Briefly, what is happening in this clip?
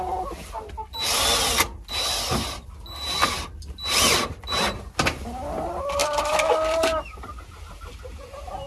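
Hens clucking in a chicken coop, with a power drill run in short bursts.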